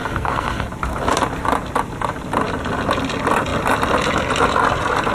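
Plastic toy articulated bus rolling along a cardboard road, with an irregular clicking and rattling from its wheels and mechanism.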